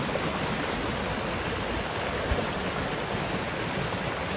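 Steady rush of water, with a Megalodon Storm amphibious RC stunt car's wheels churning through the pond.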